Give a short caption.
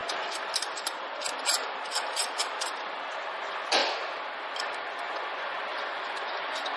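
Scattered sharp metallic clicks and taps of a hex key and bolts being worked at the hub of a filling machine's rotary star-wheel disc, clustered in quick runs. They sit over a steady background hiss.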